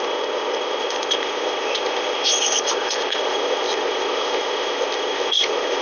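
Kitchen tongs handling fried potato slices and placing them over chicken in a paper-lined pot: scattered small clicks and rustles, a cluster about two and a half seconds in, and one more sharp sound near the end.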